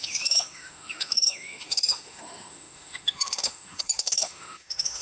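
Short bouts of rapid, high-pitched chirping calls, about one a second, some with lower gliding squeaks, over a steady high whine that stops near the end.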